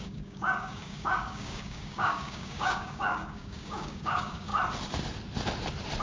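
A dog barking repeatedly in short barks, about two a second, over a low steady hum.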